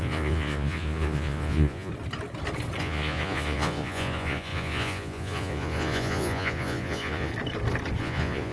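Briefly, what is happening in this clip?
Electric trike towing a small camper trailer along a dirt and gravel track: a steady mechanical whirr and rattle, with a low hum that comes and goes and the tyres crunching over the ground.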